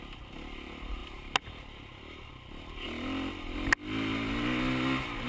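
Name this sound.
dirt bike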